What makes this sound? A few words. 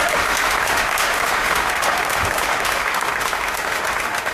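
audience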